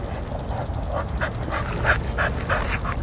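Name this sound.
dog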